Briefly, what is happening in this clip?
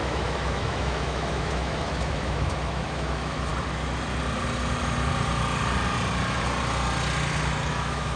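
Heavy diesel engines of road-construction trucks and machinery running steadily at low speed, a deep continuous drone.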